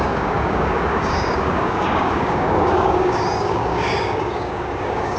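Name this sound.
bird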